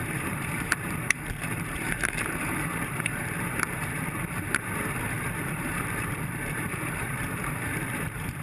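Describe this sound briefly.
Steady low rumble of wind and road vibration picked up by a bicycle-mounted camera as the bike rolls over rough pavement.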